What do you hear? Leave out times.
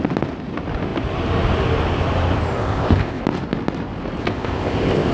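Aerial fireworks shells bursting at a distance.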